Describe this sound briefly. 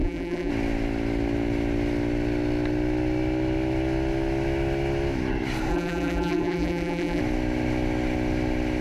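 Pitster Pro 160cc pit bike's single-cylinder four-stroke engine under way, its note climbing as it accelerates and stepping down abruptly several times at gear changes.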